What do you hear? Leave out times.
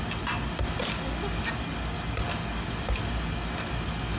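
Tetherball being slapped by hand as it swings around the pole.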